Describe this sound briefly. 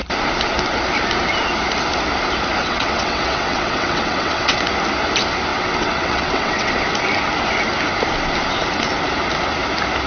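Campfire of dry sticks burning: a steady rushing noise with scattered sharp crackles, faint bird chirps and a constant thin high tone behind it.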